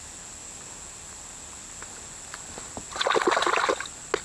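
A short burst of splashing and sloshing water about three seconds in, followed near the end by one sharp click.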